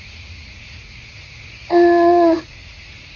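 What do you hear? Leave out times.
A child's short, steady hum, 'mmm', while thinking over a question.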